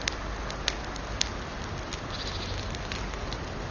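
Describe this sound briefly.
Woodpecker tapping at the bark of a pear tree while foraging: irregular single sharp knocks, now and then in quick little clusters, not a drumming roll.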